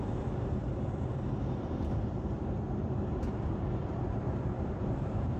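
Steady engine and road noise of a semi-truck driving on the highway, heard inside the cab, with two faint ticks about one and a half and three seconds in.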